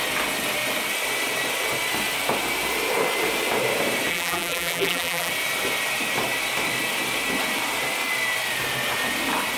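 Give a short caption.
Electric drill running continuously as it chips plaster off a wall, a steady high motor whine that dips briefly in pitch now and then under load.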